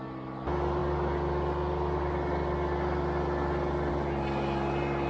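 John Deere 755 compact tractor's three-cylinder diesel engine running at a steady speed, suddenly louder and closer about half a second in.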